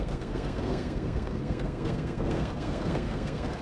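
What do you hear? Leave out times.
Inside the cabin of a vehicle driving on an unpaved dirt road: a steady low rumble of engine and tyres, with small knocks and rattles throughout.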